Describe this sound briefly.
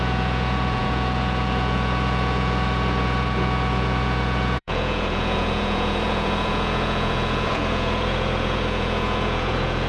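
Kioti compact tractor's diesel engine running steadily while its front loader pushes a small wooden shed.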